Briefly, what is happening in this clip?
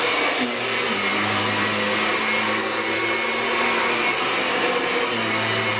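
Kirby Ultimate G-Series Diamond Edition upright vacuum cleaner running steadily while it is pushed back and forth over carpet. The loud motor hum wavers slightly with the strokes.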